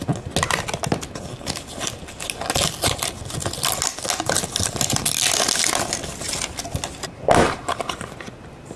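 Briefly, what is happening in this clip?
Plastic wrapping crinkling and tearing in on-and-off bursts as a plastic toy capsule is opened and its plastic-bagged contents handled.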